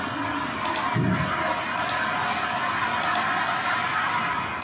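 Computer mouse clicking a few times, some clicks in quick pairs, over a steady low hiss, with a brief low sound about a second in.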